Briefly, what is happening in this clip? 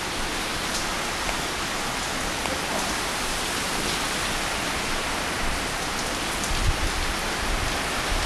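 Heavy rain falling steadily on pavement and surfaces, an even hiss with scattered sharper drip ticks.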